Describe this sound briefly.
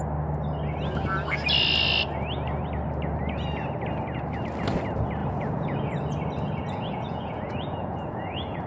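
Small birds chirping and twittering over steady outdoor background noise.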